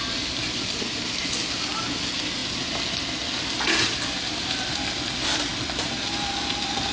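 Chopped greens (poi bhaji, Malabar spinach, and moringa leaves) frying in hot oil with garlic and onion in a stainless steel pan: a steady sizzle. There is a sharp knock about four seconds in and a lighter one a second and a half later.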